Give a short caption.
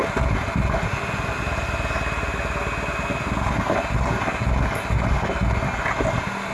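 Electric hand mixer running steadily as its beaters churn thick cake batter in a glass bowl.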